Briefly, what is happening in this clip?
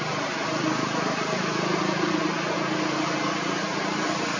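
Kobelco SK200 hydraulic excavator's diesel engine running steadily under working load while it digs and swings round.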